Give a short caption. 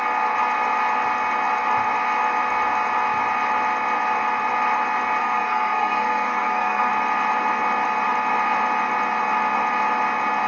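Simulated spindle and machining sound of the SwanSoft CNC simulator's vertical machining centre as the virtual tool cuts the profile: a steady, unchanging hum.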